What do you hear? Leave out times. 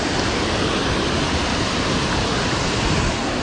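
Waterfall: a loud, steady rush of falling water, with no breaks or changes.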